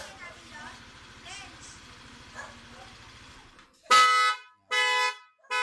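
Yamaha Aerox scooter's engine idling, then cutting out abruptly about three and a half seconds in when the GPS tracker's remote shutdown relay kills it. The scooter's horn then beeps three times in quick succession, about half a second each, as the tracker's shutdown signal.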